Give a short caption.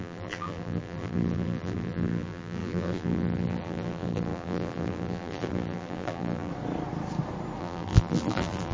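Siamese cat purring as it is petted, a low rhythmic rumble throughout.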